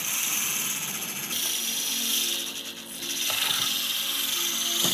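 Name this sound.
RC car motor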